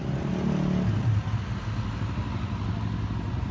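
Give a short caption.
An engine running steadily, a low even drone, with street noise around it.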